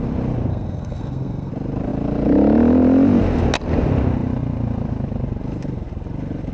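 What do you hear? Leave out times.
Off-road dirt bike engines running on a trail.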